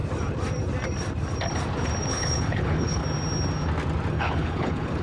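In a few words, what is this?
car engine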